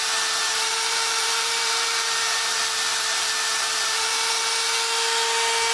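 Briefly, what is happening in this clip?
Scattered metallic clicks and knocks from handling a chainsaw.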